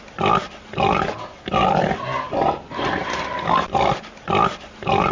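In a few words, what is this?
pig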